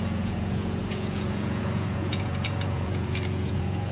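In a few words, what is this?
throwout bearing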